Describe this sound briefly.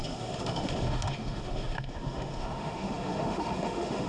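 Water heard underwater on a dive: a steady rushing noise with occasional sharp clicks and short low rumbles.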